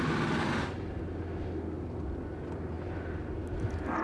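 A van's engine running with tyre noise on a dirt road. The sound is loud at first, then drops abruptly about a second in to a fainter steady engine hum as the van drives away. Near the end comes a short call that rises and falls in pitch.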